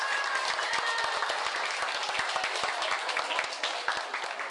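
A small crowd applauding, many hands clapping quickly and unevenly, with voices calling out over it in the first second or so.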